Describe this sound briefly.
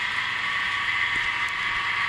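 Model railway freight wagons rolling along the track: the metal wheels give a steady, even rolling whirr.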